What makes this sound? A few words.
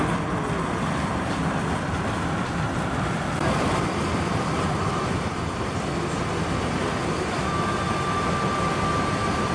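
car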